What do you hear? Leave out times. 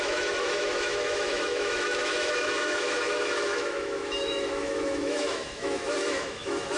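Steam locomotive's chime whistle blowing long blasts, several notes sounding together as one chord, with short breaks and brief sags in pitch.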